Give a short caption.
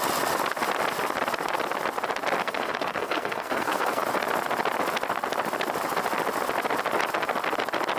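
Stearman biplane's radial engine running hard, heard from the open cockpit with wind rushing past.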